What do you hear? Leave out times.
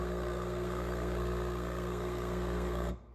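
Philips 3200 espresso machine's pump humming steadily as it forces hot water through the coffee to brew an espresso shot.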